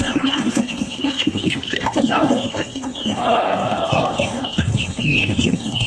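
Domestic chicks peeping: a constant stream of short, high, falling chirps, with lower clucking beneath.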